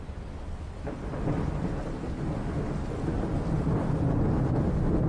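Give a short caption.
Long roll of thunder over falling rain.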